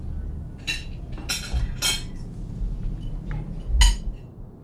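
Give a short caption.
Tableware clinking at a meal: a spoon and bowls knocking on a dining table.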